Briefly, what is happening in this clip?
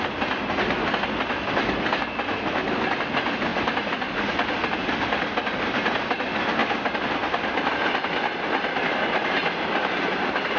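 A mixed freight train's wagons (tank cars, hoppers, gondolas and log flatcars) passing close at speed, their wheels clattering steadily over the rail joints, with a faint steady high ringing running under the clatter.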